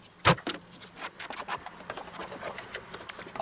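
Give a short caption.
Pizza dough being handled on a wooden cutting board dusted with semolina: light rubbing and small ticks.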